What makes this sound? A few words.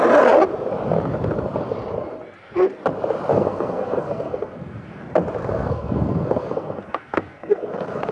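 skateboard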